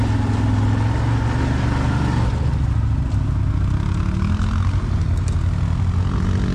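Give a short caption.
ATV engine running as the quad rides along, its pitch rising and falling with the throttle.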